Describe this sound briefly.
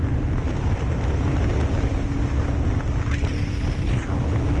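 Heavy wind buffeting on the microphone of a moving motorcycle, with the bike's engine running steadily underneath.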